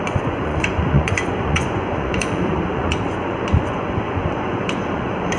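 White rabbit chewing on leaves, with irregular crisp clicks of its nibbling a few times a second over a steady background hiss.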